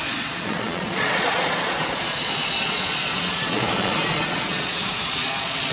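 Automatic PET preform box loader running: a steady mechanical scraping hiss over a low hum, getting slightly louder about a second in.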